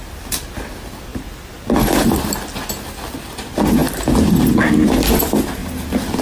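A puppy playing and tussling with a curtain, giving small growling sounds, with scuffling and thumps. The sounds come in two bouts, about one and a half seconds in and about three and a half seconds in.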